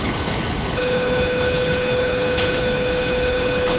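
A faint, steady high tone starts about a second in and holds without change, with two faint clicks over it.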